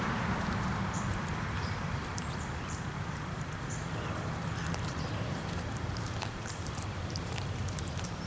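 Cat eating a dead chipmunk: irregular small clicks and crunches of its teeth tearing and chewing flesh and bone, one sharper crunch about six seconds in, over a low steady rumble.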